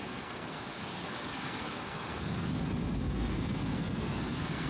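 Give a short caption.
Heavy rain pouring steadily.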